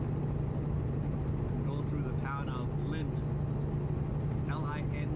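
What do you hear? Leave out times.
Semi-truck engine and road noise droning steadily inside the cab at highway speed, with a constant low hum.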